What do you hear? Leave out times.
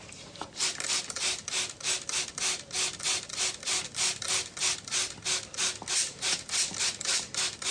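A cloth rubbed back and forth on the outside of a ceramic bonsai pot, wiping soil off.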